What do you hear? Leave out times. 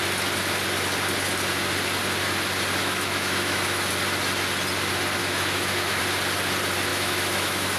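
Truck-mounted borewell drilling rig with its ELGi air compressor running steadily while drilling: a constant engine drone with a hiss of air over it.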